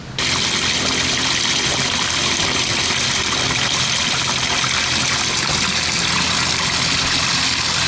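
Water from a stone fountain spout pouring steadily and splashing into a shallow pool. The sound starts abruptly about half a second in.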